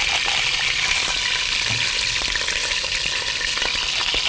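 Bone-in chicken pieces shallow-frying in hot oil in a pot: a steady sizzle.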